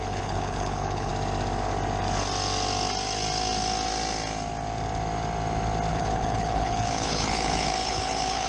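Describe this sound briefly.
Vintage Elgin two-stroke outboard motor running at speed at a steady pitch, pushing a small boat. A high hiss comes and goes over the engine.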